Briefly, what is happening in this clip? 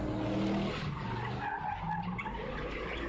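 Cars drifting and spinning donuts on asphalt: tyres screeching continuously while the engines rev up and down again and again at high throttle.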